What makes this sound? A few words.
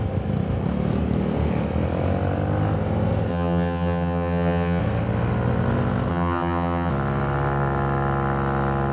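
scooter engine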